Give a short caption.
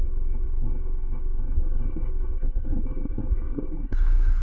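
Car engines and traffic on snowy roads under a heavy low rumble of wind buffeting the microphone.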